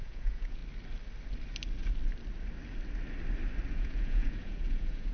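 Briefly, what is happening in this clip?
Wind buffeting the microphone over the rolling noise of a bicycle riding along a concrete path.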